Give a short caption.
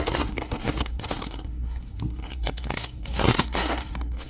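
Diamond Kings baseball card packs being opened by hand: the wrappers crinkle again and again, with irregular tearing as they are ripped open. A steady low hum sits underneath.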